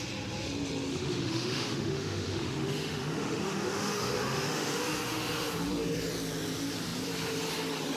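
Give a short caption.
A pack of dirt-track modified race cars' V8 engines running at speed around the oval, the engine note rising and falling as the cars lap.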